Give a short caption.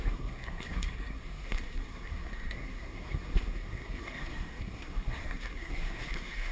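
Water lapping and sloshing against the hull of a small trimaran, with wind rumble on the microphone and scattered light knocks from the boat.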